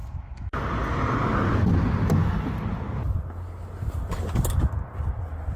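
Wind buffeting the microphone at first, then fabric rustling and a few sharp knocks as a jacket and bag are stuffed onto a car's passenger seat and someone climbs into the driver's seat.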